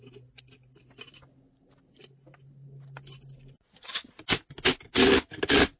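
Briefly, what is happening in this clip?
Metal tools and engine parts clattering and scraping, in two busy spells of sharp knocks, over a faint low steady hum.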